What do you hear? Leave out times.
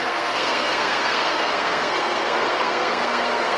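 A Caltrain diesel locomotive's air horn sounds four blasts, long, long, short, long, the grade-crossing signal, as the train comes through the station. After the last blast, the cars roll past close by with the steady noise of wheels on rails.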